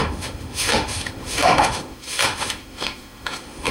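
A deck of tarot cards shuffled by hand, overhand: faint, short card-on-card slaps, about six of them, roughly one every three-quarters of a second.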